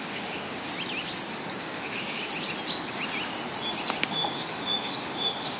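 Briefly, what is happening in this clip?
Several songbirds singing and calling together: many short high chirps and trills.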